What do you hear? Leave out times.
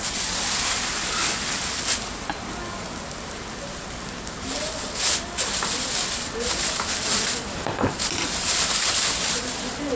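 Thin plastic bag crinkling and rustling in short bursts as a stack of cut Korean pancakes is slid into it and lifted, over a steady hiss.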